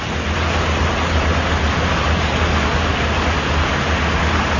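Steady rushing of sewage water pouring from a drain pipe into a river, with a low rumble underneath.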